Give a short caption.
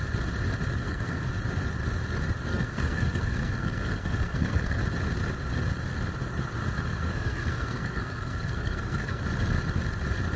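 Motorcycle running at steady speed on the road, its engine droning under heavy wind noise buffeting the microphone in a strong crosswind.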